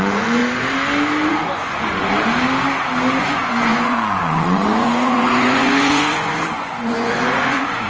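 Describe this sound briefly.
A car drifting: its engine is revved hard, the pitch swinging up and down over and over, while the tyres squeal and skid.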